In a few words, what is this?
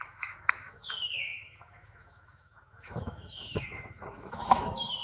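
bird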